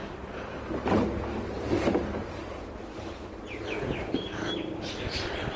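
Laundry being handled and put into a top-loading washing machine's tub: cloth rustling with two short knocks about one and two seconds in, then a few faint high chirps near the middle.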